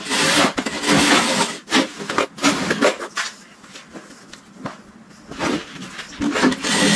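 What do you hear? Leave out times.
Industrial sewing machine running in short, stop-start stretches while brocade fabric rustles as it is handled.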